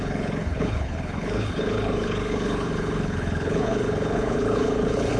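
Motorcycle engine running steadily as the bike is ridden along a road.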